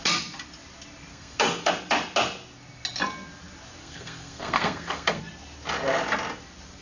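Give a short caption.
Metal hand tools and front-suspension parts clinking and clanking as they are worked by hand.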